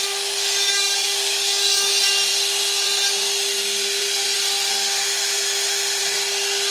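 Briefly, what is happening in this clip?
CNC router spindle running with a steady high whine as its router bit carves grooves into a wooden panel.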